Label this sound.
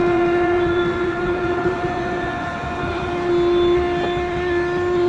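air pump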